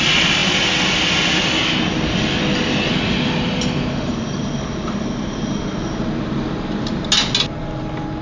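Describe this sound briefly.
Steady rushing noise of a glass studio's gas furnace or burner.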